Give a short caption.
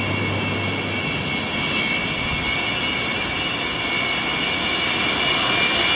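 The four turbofan engines of an Antonov An-124-100M taxiing at low thrust make a steady jet roar with a high whine whose tones shift in pitch as the aircraft turns.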